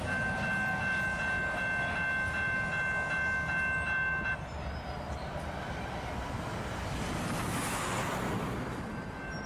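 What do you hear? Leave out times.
EMD SD38-3 diesel road switcher running under load, a steady low hum, as it pulls a string of covered hoppers and moves off.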